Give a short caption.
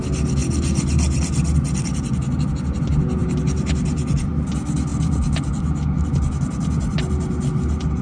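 Nail file rasping in quick repeated strokes across the free edge of a fingernail as the nail is shortened, over a steady low hum.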